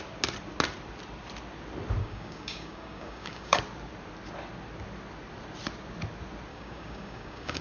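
Oracle cards being drawn from a deck and laid down one by one on a soft blanket: scattered sharp card snaps and light taps, the loudest a little under four seconds in.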